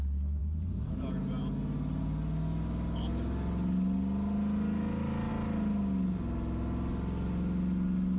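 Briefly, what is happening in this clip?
Cammed 5.3-litre LS V8 with a BTR Stage 4 truck cam, heard from inside the cab while accelerating and driving.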